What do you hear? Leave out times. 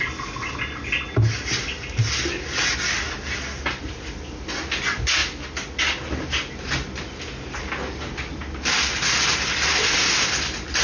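Kitchen counter work.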